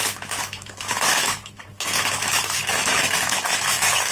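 Clear plastic packaging crinkling as it is handled and opened, in uneven spells with a short lull a little before two seconds in.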